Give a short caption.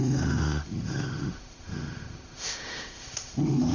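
Two dogs, a corgi and a Schnoodle, growling in play while tugging a rope toy.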